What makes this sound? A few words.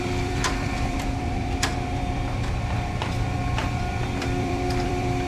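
cover plate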